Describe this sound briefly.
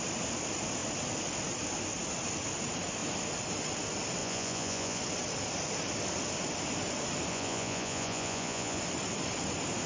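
Screw-making machinery running: a vibratory bowl feeder full of steel screw blanks rattling in a steady, dense, hiss-like din, with no separate strokes standing out.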